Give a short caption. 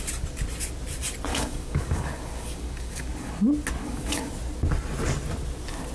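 Light clicks and taps of laser-cut plywood model parts as a wheel and its hub pin are pressed onto the axle of a wooden model cannon, with a few short wordless hums or murmurs in between.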